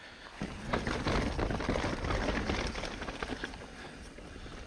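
Mountain bike riding fast down a dirt singletrack: tyre rumble and rattling of the bike, with wind on the microphone. It starts with a sudden thump about half a second in as the bike lands off a small drop.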